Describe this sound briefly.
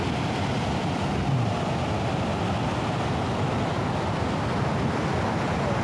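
Ocean surf breaking on the shore, a steady wash of waves.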